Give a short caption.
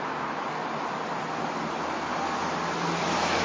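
Road traffic on a city street: cars passing by, the noise swelling and fading.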